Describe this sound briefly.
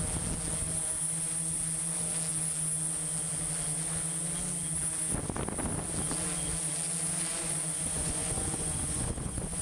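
Multirotor drone's electric motors and propellers running steadily, a continuous buzzing hum with a high whine above it, picked up by the drone's own onboard camera.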